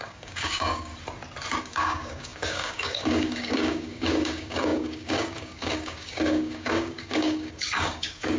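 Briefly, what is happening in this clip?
Hard clear ice being bitten and chewed.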